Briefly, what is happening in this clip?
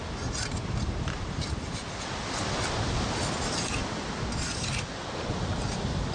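Machete blade scraping bark off a wooden stick, a long run of quick, rasping strokes.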